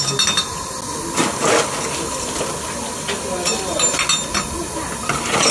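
Lumps of coal clinking and knocking as a gloved hand sorts them in a miniature steam locomotive's coal bunker: a string of sharp clinks, with a quick cluster about four seconds in, over a steady hiss.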